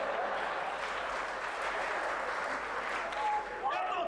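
Live theatre audience applauding, a steady, even clapping that fills the pause in the dialogue.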